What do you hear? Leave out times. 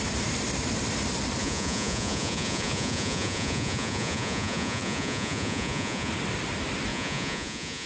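Ocean surf.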